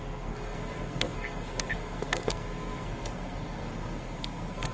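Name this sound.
camcorder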